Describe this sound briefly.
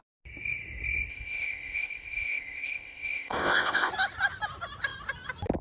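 Cricket chirping.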